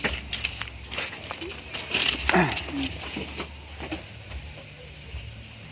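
Dry leaf litter crackling and rustling in irregular sharp snaps, thickest in the first half, as goats move over it. About two and a half seconds in there is one short call that falls steeply in pitch.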